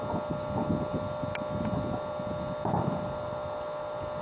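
Fireworks going off: a string of pops and crackles, the loudest a double bang about three seconds in, over a steady tone.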